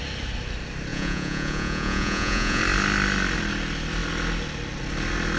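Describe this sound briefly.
Sport quad's engine heard from on board, revving up and easing off again and again as it accelerates down a snowy ice track.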